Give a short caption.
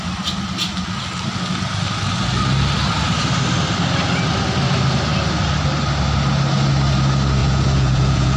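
Diesel railcar engines, growing steadily louder as the train approaches.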